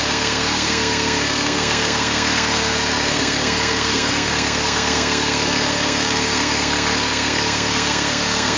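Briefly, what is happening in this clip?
Linhai ATV engine idling steadily, running on a newly fitted CDI unit that replaced a faulty one.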